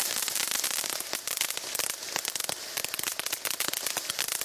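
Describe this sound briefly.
Two ground firework fountains.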